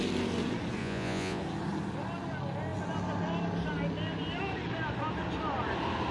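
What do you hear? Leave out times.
A pack of street stock race cars running at racing speed.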